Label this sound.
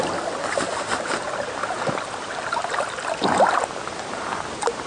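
water splashing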